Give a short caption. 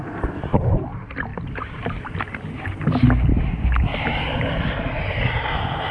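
Water sloshing and splashing around a canoe as it capsizes and floods, heard through a camera partly underwater, so it sounds muffled, with many irregular knocks and splashes.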